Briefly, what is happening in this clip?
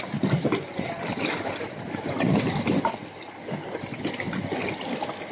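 Sea water lapping and splashing in short, uneven surges.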